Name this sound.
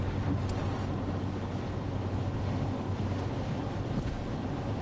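car interior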